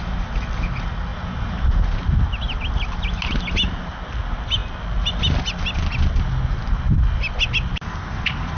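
Small songbirds at a backyard feeder chirping in short, quick runs of high notes, over a steady low rumble with a few low thumps and flutters.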